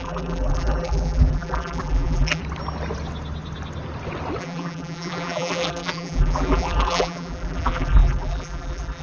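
Wind rumbling on the microphone over moving water, with a couple of sharp clicks and faint high chirps.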